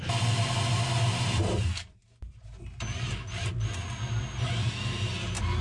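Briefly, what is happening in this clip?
Cordless drill/driver driving screws into the boat's compartment wall.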